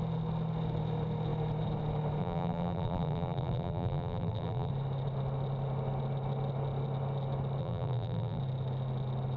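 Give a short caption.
Steady engine drone with road and wind noise from the vehicle carrying the camera at motorway speed.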